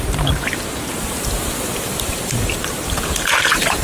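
Hands working thick wet mud, with soft crunchy squelches and scattered small clicks. Near the end comes a louder scrape and then one sharp knock as the mud-caked basin is grabbed.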